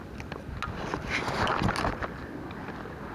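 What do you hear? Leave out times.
Handling noise from a baitcasting rod and reel.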